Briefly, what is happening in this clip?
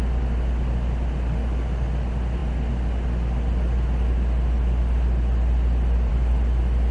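Steady low hum and rumble of the cabin inside an N700A Shinkansen Green car, the train slowly moving or standing at a platform.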